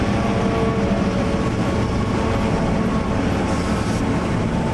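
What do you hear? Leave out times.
First-generation EMD diesel locomotives working a freight train.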